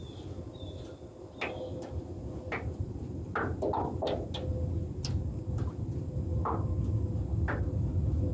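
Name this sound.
water lapping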